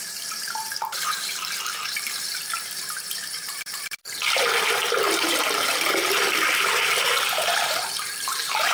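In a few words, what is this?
running water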